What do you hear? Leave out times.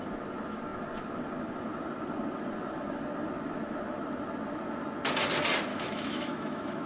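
Steady whirring of a Recteq RT-B380 Bullseye pellet grill running at its 325° set point.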